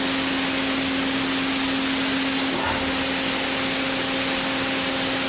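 Hyd-Mech S-20A horizontal band saw running with a steady machine hum over a constant hiss, and a brief knock about two and a half seconds in.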